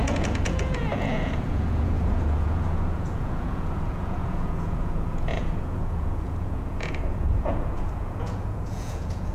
Antalgė, Lithuania, abandoned school entrance door
abandoned school: entrance door swaying in the wind
Utenos apskritis, Lietuva